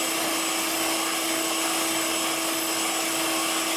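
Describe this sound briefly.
Electric hand mixer with a whisk attachment running steadily, whisking egg whites for meringue.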